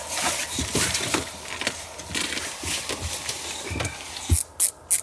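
Irregular knocks, thumps and shuffling on the wooden porch and door of a truck camper as a person in snow gear comes out and crouches. Near the end comes a quick run of short swishing scrapes, about three a second.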